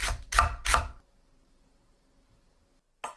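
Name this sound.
knife chopping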